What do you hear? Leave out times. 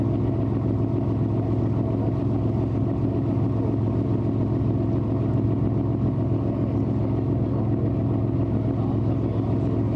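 Lake cruise boat's engine running steadily, heard from on board as a constant low drone that holds the same pitch throughout.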